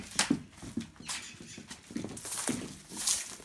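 Irregular footsteps and knocks, roughly two a second, as someone walks across paving with a phone in hand.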